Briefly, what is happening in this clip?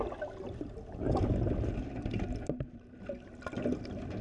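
Muffled underwater water noise: churning, gurgling water and bubbles with several sharp knocks against the metal shark cage.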